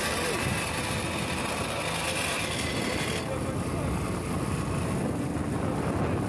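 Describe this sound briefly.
Bajaj Platina motorcycle running along the road with three riders aboard, its engine and road noise mixed with wind on the phone's microphone.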